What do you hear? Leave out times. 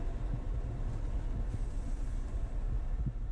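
Steady low rumble of handling noise on a handheld camera's microphone.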